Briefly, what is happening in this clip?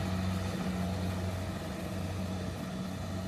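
Kubota DC70 rice combine harvester running under load as it cuts and threshes, its diesel engine and machinery making a loud steady drone with a pulsing low hum.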